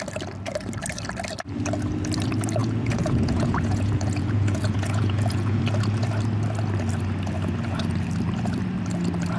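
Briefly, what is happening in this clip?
A Chinook dog lapping water from a small plastic bowl held in a hand.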